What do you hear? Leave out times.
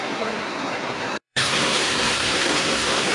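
Steady rushing of running water, with a few brief low buffets of wind on the microphone.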